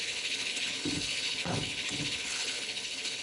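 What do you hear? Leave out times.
Hotteok sizzling in hot oil in a nonstick frying pan, a steady hiss.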